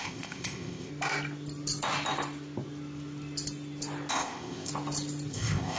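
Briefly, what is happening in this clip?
Stainless steel kitchen containers and lids clinking and clattering as they are handled and opened, in scattered clusters of sharp knocks, over a steady low hum.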